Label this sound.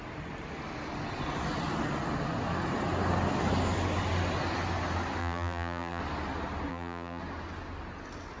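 traffic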